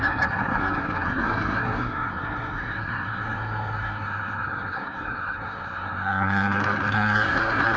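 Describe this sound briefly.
The 1927 Bentley "Old Mother Gun" racing car's engine running under load as the car drives.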